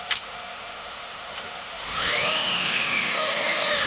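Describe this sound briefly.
Manual Honda Accord's engine idling.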